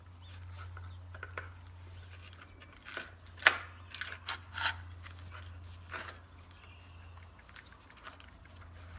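Puppies scuffling at play: scattered soft clicks and scrapes, the sharpest about three and a half seconds in, over a steady low hum.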